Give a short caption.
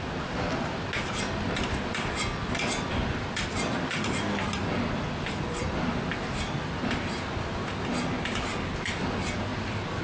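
Stainless steel spoon scraping and clinking against an empty stainless steel plate, in many short, irregular taps as the last grains of rice are gathered up.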